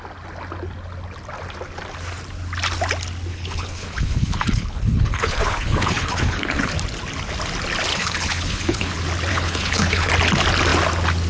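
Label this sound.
kayak paddle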